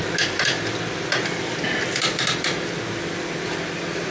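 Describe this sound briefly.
Light, sharp clicks and taps of small plastic parts being handled inside an opened VCR mechanism, coming irregularly and in quick little clusters, over a faint steady hum.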